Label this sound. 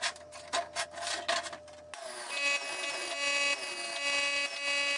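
air shear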